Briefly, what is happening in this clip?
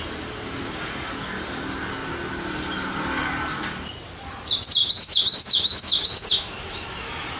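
Cinereous tit (gelatik batu) singing in full voice.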